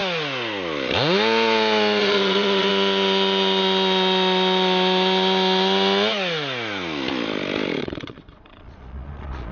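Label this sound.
chainsaw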